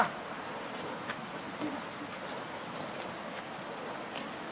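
Steady, high-pitched drone of an insect chorus, one unbroken tone that holds level throughout, with a faint voice briefly at the start.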